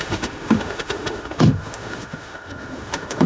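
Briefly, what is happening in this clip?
A series of sharp clicks and knocks inside a car's cabin.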